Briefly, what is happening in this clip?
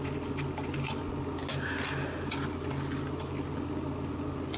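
Scattered light clicks and taps of fingers working at a small skincare serum sample that won't open.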